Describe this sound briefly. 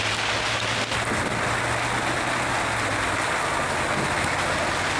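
Steady rain pattering on the plastic sheeting of a greenhouse roof, heard from underneath inside the greenhouse. A faint low drone sits beneath it for the first two-thirds.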